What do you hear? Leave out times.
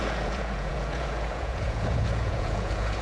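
Steady wind noise on the microphone.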